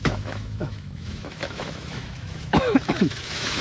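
A bolo knife chops into dead banana stalks and dry leaves, with sharp strikes and leaf rustling. Just under three seconds in comes a short vocal sound that falls in pitch, like a grunt.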